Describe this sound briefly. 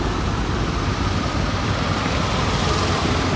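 Classic car engines, among them a 1960s Lincoln Continental convertible's V8, running at low speed as the cars roll slowly past.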